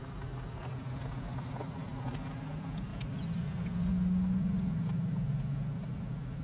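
Low, steady engine drone that swells and rises slightly in pitch about three and a half seconds in, then eases back.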